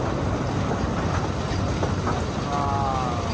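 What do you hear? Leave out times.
Narrow-gauge train running along the track, heard from an open coach window: a steady low rumble with scattered clicks of the wheels over rail joints.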